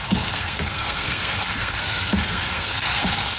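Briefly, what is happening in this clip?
Curry sauce sizzling steadily in a non-stick pan.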